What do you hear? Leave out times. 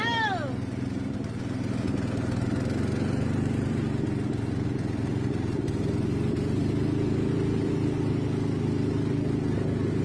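Small boat engine running steadily at an even pitch, heard from on board while moving through floodwater.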